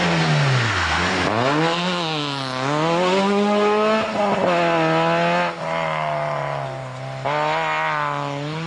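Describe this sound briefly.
Rally cars driven hard on a special stage, one after another, with no speech.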